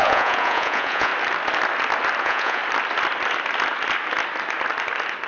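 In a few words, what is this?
applause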